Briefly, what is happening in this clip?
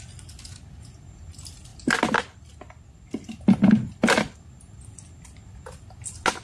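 A mesh fish trap is handled and emptied into a plastic bucket.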